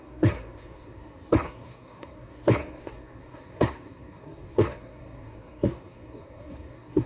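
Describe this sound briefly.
A steady high chirring of insects.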